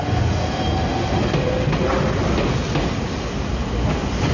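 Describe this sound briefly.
Tokyu 1000 series electric train running on the rails.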